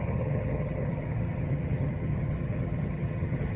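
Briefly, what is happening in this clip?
1955 Ford Thunderbird's 292 cubic-inch Y-block V8 idling steadily.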